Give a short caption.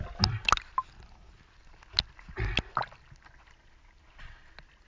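Sea water sloshing and splashing over a camera bobbing in and out of the surface.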